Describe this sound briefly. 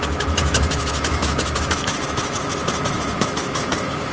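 Bristle paintbrush tapping acrylic paint onto sketchbook paper.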